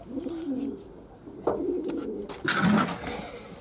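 Fantail pigeons cooing, low wavering coos repeated. A sharp click comes a little before halfway, and a brief louder rustle with a thump about three quarters of the way in.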